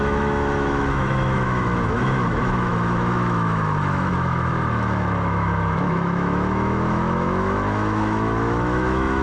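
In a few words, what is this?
motorcycle engine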